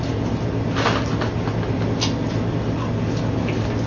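Close-up mouth sounds of someone chewing french fries and a cheeseburger: scattered soft wet clicks and smacks, the strongest about a second in, over a steady low hum.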